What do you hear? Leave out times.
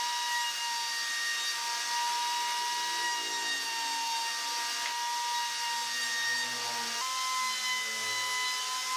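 Table-mounted wood router running at speed with a steady high whine.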